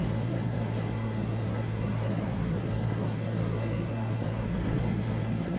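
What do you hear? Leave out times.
Engine of a small farm loader running steadily as it scrapes a barn's manure alley, its pitch shifting a few times.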